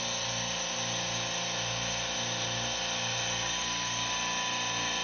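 Semi-hermetic reciprocating refrigeration compressors on a rack running steadily: a constant mechanical hum with a high hiss over it.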